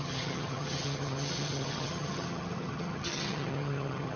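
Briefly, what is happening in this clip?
Inside a closed Otis passenger elevator cab: a steady hum.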